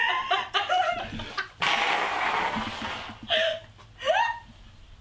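Two young women laughing helplessly: giggles and short rising squeals, with a hiss lasting about a second about two seconds in.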